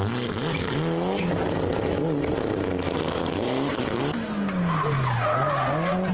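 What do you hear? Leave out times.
Rally car engines at full throttle, one car after another, with abrupt changes as each new car comes in. The engine pitch climbs, drops at gear changes and swings up and down as the drivers come on and off the throttle through corners, with tyre noise from sliding.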